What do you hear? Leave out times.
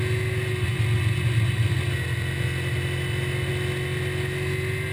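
1965 BTM Cheetah roadster's small-block Chevrolet V8, heard from the cockpit.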